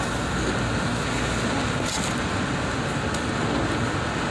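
Steady background noise of a restaurant dining room, with a brief crackle about two seconds in.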